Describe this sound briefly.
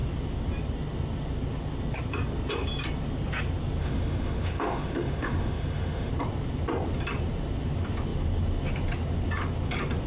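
Sharp metallic clicks from a hand tool being worked with a long bar at the front of a truck cab.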